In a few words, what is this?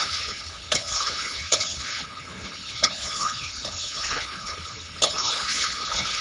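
frying pan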